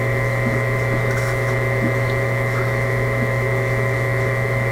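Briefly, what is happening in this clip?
Steady electrical hum with a thin, high whine above it.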